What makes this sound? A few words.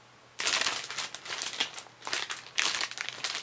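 plastic bag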